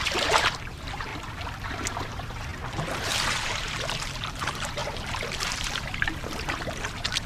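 Whitewater kayak paddle blade planted and pulled through flat water in bow draw strokes as the boat spins, giving splashing, trickling swishes a few seconds apart, the longest about three seconds in.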